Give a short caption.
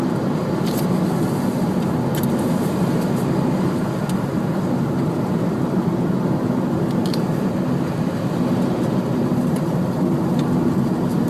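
Steady engine and road noise of a car driving on a highway, heard from inside the cabin, with a few faint ticks.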